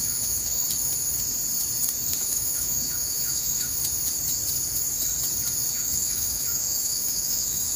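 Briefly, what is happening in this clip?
Chorus of insects, crickets among them, making a steady high-pitched drone with a fast, even pulsing trill above it.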